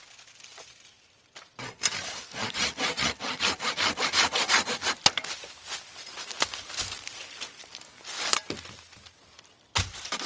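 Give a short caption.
Pack axe chopping a dead branch lying in dry leaves.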